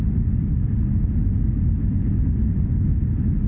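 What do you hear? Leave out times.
Steady, loud low rumble inside the cabin of a jet airliner taxiing on the ground, from the engines at low power and the rolling airframe, heard from a window seat over the wing. It holds an even level with no build-up of takeoff thrust.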